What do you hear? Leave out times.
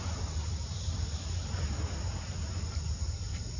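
Steady insect chorus: a continuous high-pitched drone in two close pitches, over a low steady rumble, with a few faint ticks.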